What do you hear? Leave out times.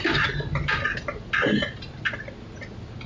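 Inside a car pulling into a parking space.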